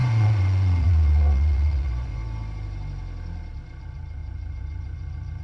Sound effects > Vehicles
Ford 115 T350 - Engine under exhaust
Subject : Date YMD : 2025 August Location : Albi 81000 Tarn Occitanie France. Sennheiser MKE600 with stock windcover P48, no filter. Weather : Processing : Trimmed and normalised in Audacity. Date YMD : 2025 August 08 Around 19h30 Location : Albi 81000 Tarn Occitanie France. Weather : Sunny, hot and a bit windy Processing : Trimmed and normalised in Audacity. Notes : Thanks to OMAT for helping me to record and their time.
115, FR-AV2, A2WS, France, Mono, August, Tascam, Van, Ford, Vehicle, Ford-Transit, 2003-model, T350, Old, 2003, SM57, Single-mic-mono, 2025